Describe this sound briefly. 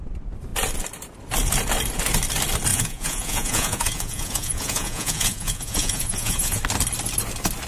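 Wind rushing and buffeting over the microphone as a powered paraglider glides in to land with its power cut.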